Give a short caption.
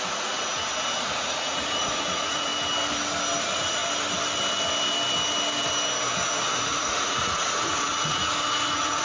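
Handheld electric air pump running steadily as it inflates an Alpacka Gnarwall packraft.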